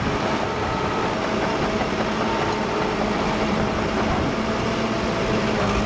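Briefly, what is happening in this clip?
Allis-Chalmers HD6 crawler dozer's diesel engine running steadily as it pushes chopped corn silage on the pile, heard from the operator's seat, its pitch wavering slightly with the load.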